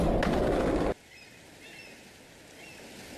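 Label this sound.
skateboard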